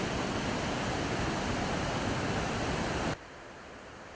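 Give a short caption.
Steady rushing of white water in a mountain river gorge, an even hiss and rumble of falling and tumbling water.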